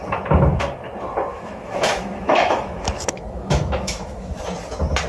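Irregular knocks and clicks of handling, several short sharp taps and a few low thuds spread unevenly, getting fainter toward the end.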